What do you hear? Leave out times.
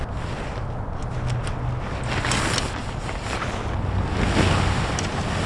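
Strong gusting wind buffeting the microphone, with several short knocks and rustles.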